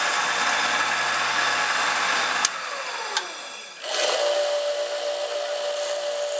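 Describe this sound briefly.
Power drill boring into a black cast-resin knob clamped in a metal vise, the motor running steadily.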